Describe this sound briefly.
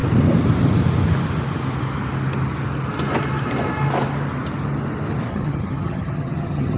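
Wind rushing over the microphone and road and traffic noise while riding a nearly silent electric motorcycle through town.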